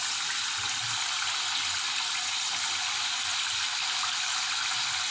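Hot oil sizzling steadily around kai murukku (rice-flour spirals) deep-frying in a pan, an even hissing crackle with no pauses. This is the vigorous early stage of frying, soon after the murukku went in; the oil goes quieter once they are cooked through.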